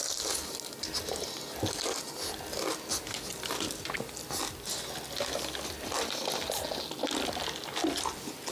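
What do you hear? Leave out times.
Close-miked biting and chewing of fried chicken tenders dipped in sauce: crunching breading and many small wet mouth clicks, going on with little pause.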